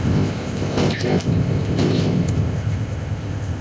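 Hand tools clinking and clicking against the metal of an open car engine's cylinder head, a few sharp strikes over a steady low background hum.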